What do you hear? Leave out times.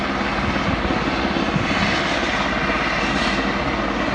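Coastguard search-and-rescue helicopter running on the ground, its turbine engines and rotor making a steady whine and rush that changes tone abruptly a few times.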